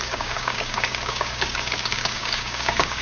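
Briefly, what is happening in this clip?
Hot oil sizzling and crackling as a whole catfish is lowered into a wok for deep frying.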